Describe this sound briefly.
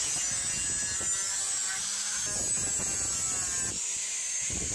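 Electric angle grinder with a thin abrasive cut-off disc cutting through rusty disc-plough steel: a steady, high-pitched whine with the rasp of the disc biting the metal.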